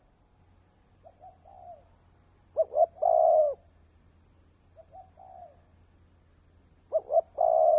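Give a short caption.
Spotted dove cooing.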